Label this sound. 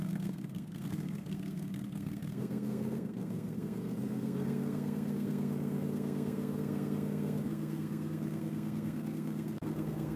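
race car engine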